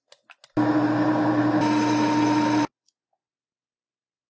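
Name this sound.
lathe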